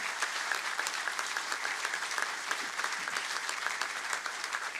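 Audience applauding steadily, many hands clapping at once, easing off slightly near the end.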